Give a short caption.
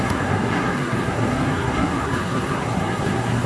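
Steady city street traffic noise: a continuous rumble of engines and tyres on cobbles.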